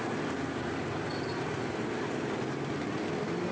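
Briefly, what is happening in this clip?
Small gasoline engines of several go-kart-style ride cars running together in a steady drone, their pitches shifting slightly as the cars move along the track.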